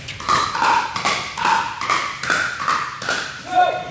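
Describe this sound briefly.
Pickleball rally: paddles striking the hollow plastic ball in sharp pops, with ball bounces on the court, about a dozen in all.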